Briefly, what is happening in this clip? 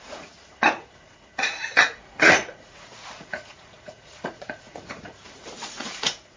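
Irregular metal clinks, clanks and knocks as a small mower wheel is lifted off and set back onto the steel spindle of a mini tire changer.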